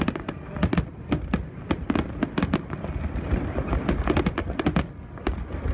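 Fireworks display: a dense barrage of aerial shell bursts, many sharp bangs a second with no let-up.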